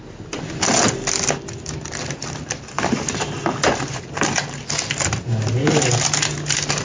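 Clear plastic box with a hinged lid being handled: a run of irregular clicks, knocks and rattles, with rustling of small items on a shelf.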